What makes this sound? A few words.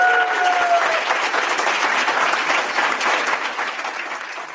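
audience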